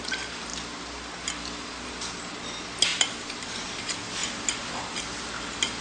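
A metal fork scraping and clinking against a plate while twirling spaghetti: a few scattered light clicks, the loudest pair about two and a half seconds in.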